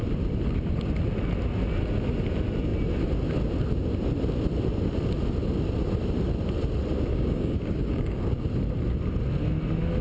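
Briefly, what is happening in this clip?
Subaru Impreza rally car driving on gravel: its flat-four engine and the tyres on the loose surface make a steady, dense rumble.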